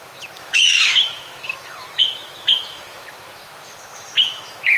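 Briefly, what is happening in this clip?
Saffron toucanet calling.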